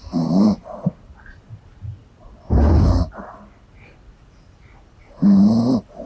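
Small old dog snoring in deep sleep: three snores about two and a half seconds apart, the middle one the loudest.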